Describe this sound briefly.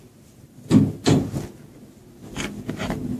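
Handling noise: light rustling with a few soft knocks and clicks as cloths and a sock are arranged in a cardboard box.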